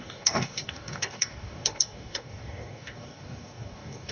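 A socket wrench on long extension bars clicking and clinking irregularly as it is worked onto a bolt, about a dozen sharp metal clicks in the first two and a half seconds, then fainter.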